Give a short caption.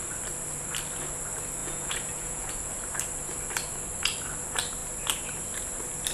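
Close-up eating sounds of a person eating rice and fried chicken by hand: scattered short, sharp clicks and smacks of mouth and fingers, over a steady high-pitched hiss in the background.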